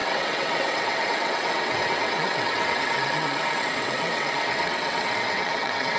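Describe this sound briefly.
Electric motors and gearboxes of radio-controlled model construction machines, an excavator and a truck, running with a steady whine over a busy gear rattle.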